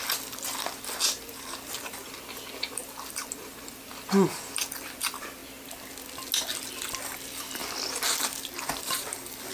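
Close-miked biting and chewing of boiled corn on the cob: scattered sharp clicks and pops of kernels bursting and wet mouth sounds, with one louder snap about two-thirds of the way through.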